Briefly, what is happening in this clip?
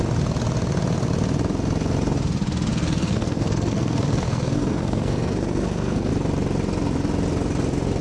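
Rental go-kart's small single-cylinder engine, heard on board, running continuously with its note changing as the throttle is opened and eased.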